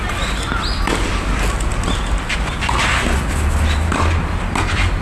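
Tennis balls struck by rackets in a rally: three sharp hits a little under two seconds apart, the first the loudest.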